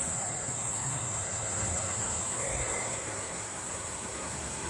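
A steady, high-pitched insect chorus, droning without a break.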